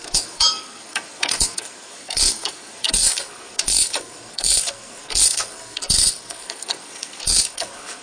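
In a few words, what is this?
ratchet wrench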